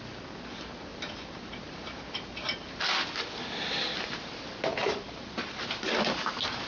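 A few scattered sharp clicks and taps against a quiet background, the loudest about two and a half seconds in: small pen-turning parts and tools being handled at a stopped lathe while the mandrel is loosened.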